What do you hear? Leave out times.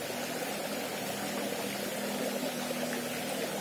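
A shallow rocky stream running over stones and a small cascade: a steady, even rush of water with no breaks.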